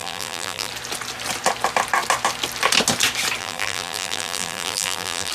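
Thick chicken korma gravy bubbling in a frying pan on high heat: a low simmer with a quick run of small pops and clicks about one and a half to three seconds in, and one more about four and a half seconds in.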